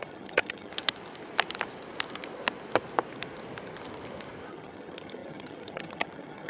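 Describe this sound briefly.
Rain.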